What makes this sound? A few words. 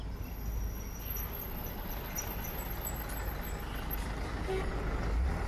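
truck engine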